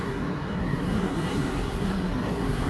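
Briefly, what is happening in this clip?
Steady low background rumble.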